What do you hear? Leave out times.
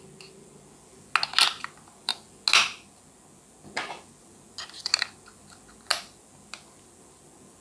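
AA batteries clicking and clacking as they are pressed into the plastic battery compartment of a Godox X1T-C flash trigger. About a dozen sharp, separate clicks with short gaps between them, as the batteries and the plastic body are handled.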